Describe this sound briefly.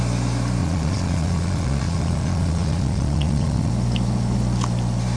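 Aquarium pump humming steadily, a low electric drone.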